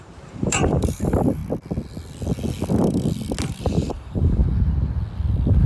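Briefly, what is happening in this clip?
BMX bike riding a concrete skatepark ramp.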